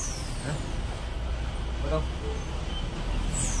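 Road traffic: a steady low engine rumble, with two high hisses falling in pitch, one at the start and one near the end.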